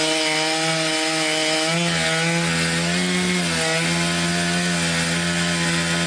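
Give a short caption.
Two-stroke chainsaw on an Alaskan chainsaw mill running at full throttle, ripping lengthwise through a log.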